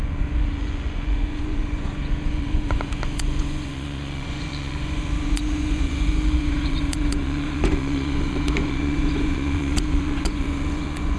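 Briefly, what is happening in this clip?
An engine running steadily with a low, even hum, under gusty wind rumble on the microphone and a few light clicks.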